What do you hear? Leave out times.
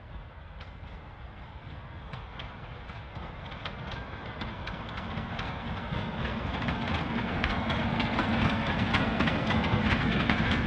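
Class 33 diesel-electric locomotive hauling a freight train of vans past at close range.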